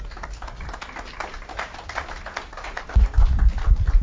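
A small audience clapping: dense, irregular claps at moderate level. About three seconds in, a heavy low thump and rumble from a microphone being handled.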